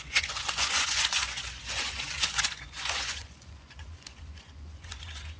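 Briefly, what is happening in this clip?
Dry, crumbly soil dug and scraped with a pointed digging stick: a few sharp knocks as it strikes.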